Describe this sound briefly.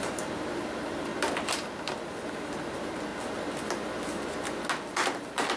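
Plastic screen bezel of a laptop display being pressed back onto the lid, its clips snapping into place with sharp clicks.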